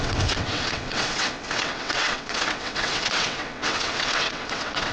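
Black plastic bubble mailer being torn and peeled open by hand: faint, irregular crinkling and rustling of the plastic, loudest a little after three seconds in.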